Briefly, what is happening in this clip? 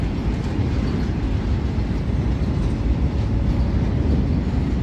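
Goods train of Indian Railways rolling past, a loud steady rumble of wagons on the rails.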